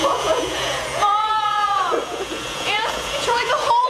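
Girls' voices shrieking and laughing without words, with one long drawn-out wavering squeal about a second in. Underneath is the faint steady hum of an electric stand mixer running.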